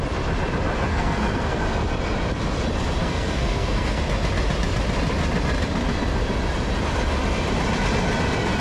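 Freight cars of a long mixed freight train rolling past: a steady, loud rumble and clatter of steel wheels on the rails, with no locomotive nearby.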